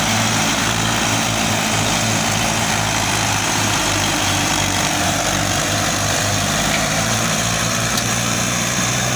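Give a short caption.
Diesel tractor engines running hard under heavy load.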